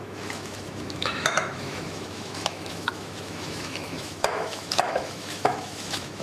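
Hands kneading a moist bread-crumb and milk dough in a glass bowl: soft squishing and pressing, with a few sharp knocks of the glass bowl scattered through.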